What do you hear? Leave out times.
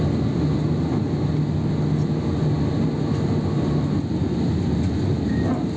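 Steady cabin noise of a jet airliner in flight: engine and rushing-air noise heard from inside the passenger cabin, with a faint hum that holds a steady pitch.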